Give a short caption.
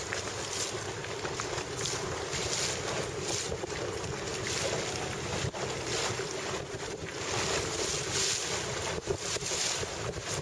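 Wind buffeting the microphone in gusts over rushing, splashing water from a boat moving through choppy water.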